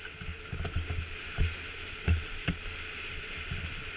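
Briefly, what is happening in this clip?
Mountain bike descending a rough, wet dirt track at speed: tyres rumbling and the bike jolting over bumps in a run of thuds, with steady wind and rolling hiss.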